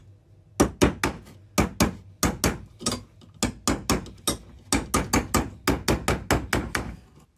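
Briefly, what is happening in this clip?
Hammer tapping a dented brass blowtorch chimney against a metal table leg used as an anvil, knocking the dents out.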